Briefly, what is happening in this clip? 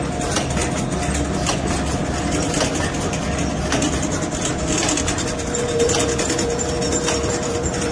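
Gelgoog spring roll production line running: a steady machine hum and whine, with a dense, irregular clatter of small clicks and ticks from its moving parts.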